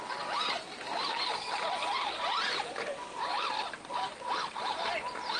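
Axial SCX10 Deadbolt RC rock crawler's electric motor and speed controller whining: a steady high tone with many quick sweeps up and down in pitch as the throttle is worked on a steep climb.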